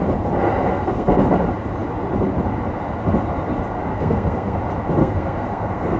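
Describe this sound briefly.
Cabin ambience of a quiet commuter electric train.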